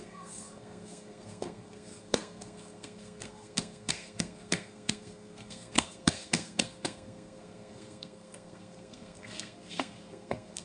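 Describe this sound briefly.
Hands slapping, patting and pressing a large sheet of bread dough on a silicone mat.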